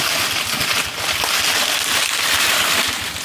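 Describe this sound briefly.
Machete chopping into a banana plant.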